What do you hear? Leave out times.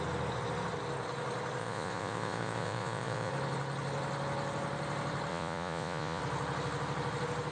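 KiHa 40 diesel railcar running, its diesel engine giving a steady low hum with a faint whine above it.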